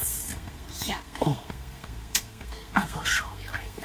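A woman speaking softly in a breathy whisper, in short phrases.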